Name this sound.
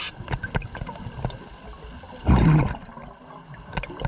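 scuba breathing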